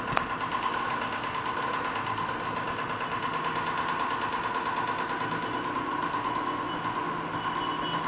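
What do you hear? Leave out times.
Steady electrical buzzing hum from an electric facial machine whose electrode wands are held to the cream-covered skin.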